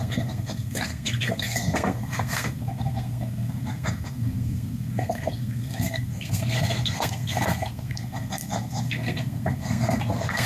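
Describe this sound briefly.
A dog eating a soft meal of chicken, rice and beans from a plastic tub.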